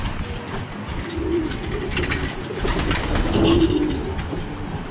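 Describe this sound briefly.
Racing pigeons cooing repeatedly in their loft, with a few brief bursts of wing flapping.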